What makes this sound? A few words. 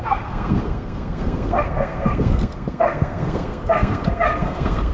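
dog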